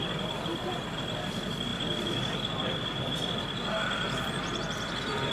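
N gauge model train running on an exhibition layout, with a steady high-pitched whine over a continuous background hum of the exhibition hall.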